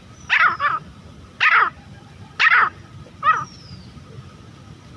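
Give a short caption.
Grey francolin calling.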